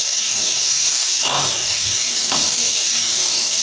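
Chopped cabbage and capsicum sizzling in ghee in a karahi as they are stirred, with a scrape of the stirring utensil against the pan about once a second in the second half.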